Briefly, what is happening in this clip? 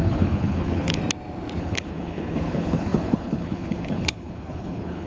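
Double-stack intermodal freight train rolling past at close range: a steady rumble of steel wheels on rail with rhythmic clacking.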